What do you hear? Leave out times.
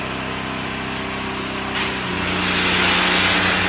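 A steady mechanical hum of several low tones under a hiss.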